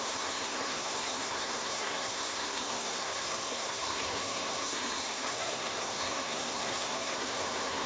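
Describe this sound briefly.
Caterpillar D6C crawler dozer's diesel engine running steadily as the dozer is driven slowly.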